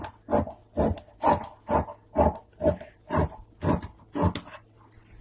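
Tailor's scissors snipping through cloth: about ten even cuts, roughly two a second, stopping about four seconds in.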